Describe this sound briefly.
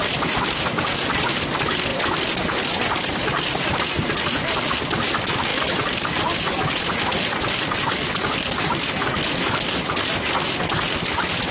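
Noda single-cylinder kerosene stationary engine running, a fast, uneven clatter of clicks and knocks, with other old stationary engines running alongside.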